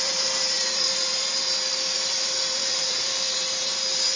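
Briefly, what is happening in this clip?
A vacuum cleaner running steadily, its hose held at the cutting point, together with the steady whine of a flexible-shaft rotary tool whose small diamond disc is grinding old grout out of the joints between floor tiles.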